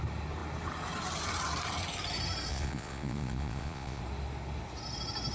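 Wheel loader's diesel engine running with a steady low rumble, and a rush of coke pouring from its bucket into a dump truck about a second in. Two short, high warbling sounds come near the middle and near the end.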